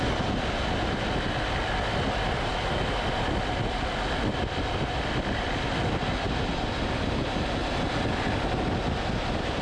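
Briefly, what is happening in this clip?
Steady wind rush over the microphone mixed with the BMW F700GS's parallel-twin engine running evenly while the motorcycle cruises at highway speed.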